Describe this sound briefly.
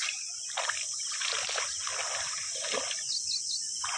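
Shallow pond water splashing and sloshing in irregular bursts as a person wades and gropes for fish by hand.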